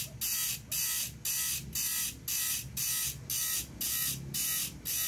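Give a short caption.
Bench grinder's thin wheel grinding the teeth of a handsaw one gullet at a time.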